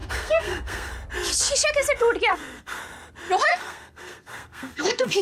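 A person gasping and letting out a string of short, falling cries of distress, about one a second.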